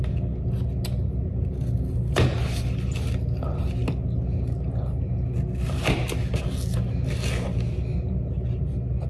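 Knife cutting apple slices into small sticks on a plate: two sharp knocks of the blade meeting the plate, about two and five and a half seconds in, with fainter cutting and handling sounds between.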